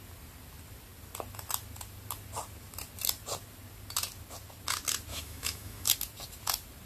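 Small scissors snipping around pieces of masking tape stuck on a clear sheet: a quiet, irregular run of a dozen or so short, crisp snips, starting about one and a half seconds in.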